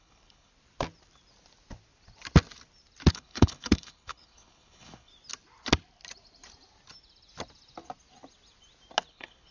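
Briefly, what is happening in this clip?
Steel spade digging by hand: a series of irregular sharp strikes and scrapes as the blade cuts into the soil and clods are thrown.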